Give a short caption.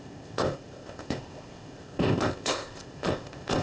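Snap-fit back cover of a Dell Inspiron 3477 all-in-one computer clicking into place as it is pressed down along the edge: a series of sharp clicks at irregular spacing.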